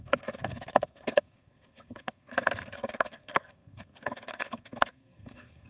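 Chef's knife chopping an onion on a bamboo cutting board: quick runs of sharp taps of the blade striking the wood, in three bursts with short pauses between.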